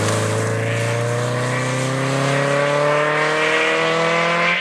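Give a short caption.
Two rally cars passing one after the other at speed.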